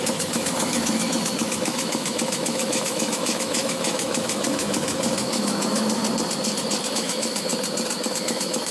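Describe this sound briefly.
Model entablature steam engine running steadily on steam, a rapid, even beat of exhaust puffs and mechanical clicking.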